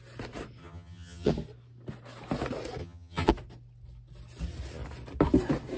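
Thick cardboard board-game components and box being handled and lifted out: irregular light knocks and scrapes, with a sharper knock about three seconds in and a cluster of knocks near the end.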